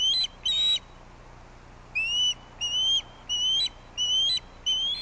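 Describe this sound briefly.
An osprey calling from the nest.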